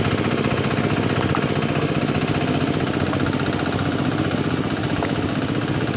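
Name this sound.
engine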